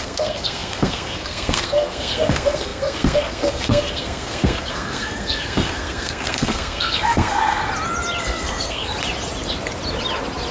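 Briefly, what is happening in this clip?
Hens clucking in short runs of quick repeated notes, with small birds chirping now and then.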